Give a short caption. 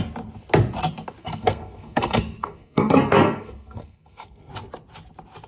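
Steel tube socket spanner clinking and knocking on the spark plug of a STIHL BG 56 blower as the old plug is undone.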